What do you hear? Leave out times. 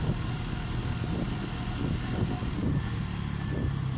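Honda Splendor NXG 100 cc single-cylinder four-stroke motorcycle engine running on the move.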